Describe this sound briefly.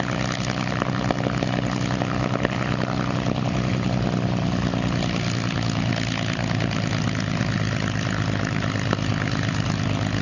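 P-51 Mustang's Merlin V12 piston engine running steadily at idle, its propeller turning.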